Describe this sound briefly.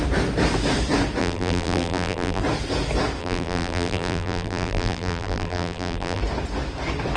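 Arcade & Attica No. 18, a 2-8-0 steam locomotive, chuffing in a quick, even beat as it works its train past.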